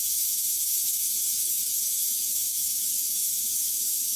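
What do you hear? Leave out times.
Western diamondback rattlesnake rattling its tail in a steady, continuous high buzz.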